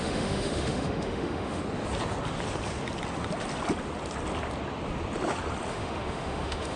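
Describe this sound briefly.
River current rushing and lapping around the angler's legs, with wind rumbling on the microphone and a few brief sharp ticks.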